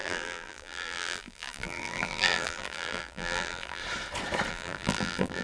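Irregular scuffs, knocks and small clatters of a person scrambling over loose rock and rubble.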